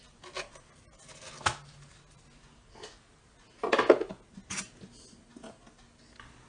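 A few light clicks and knocks of hard plastic. The loudest is a short rattling clatter about four seconds in, as the lid of a plastic vacuum storage container is set on and pressed down.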